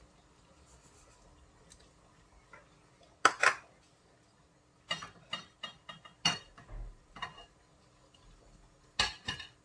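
Kitchenware clinking and knocking: a sharp pair of knocks about a third of the way in as a ceramic bowl is set down on the counter, then a run of quick clinks of a spoon against a steel saucepan, and two more knocks near the end.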